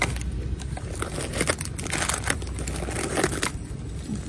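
Plastic snack wrappers crinkling and rustling in quick, irregular crackles as they are handled.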